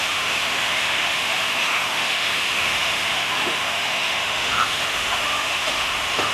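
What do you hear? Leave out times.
Long beans and tomatoes sizzling as they stir-fry in an aluminium wok, a steady hiss with a few faint clicks from the stirring.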